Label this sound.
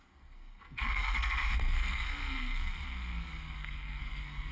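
truck engine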